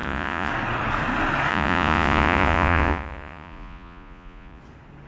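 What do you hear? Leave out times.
A Hyundai compact sedan driving past close by: its tyre and engine noise swells as it approaches.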